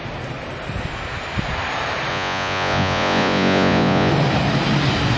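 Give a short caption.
Twin-turboprop airliner landing and rolling out along the runway.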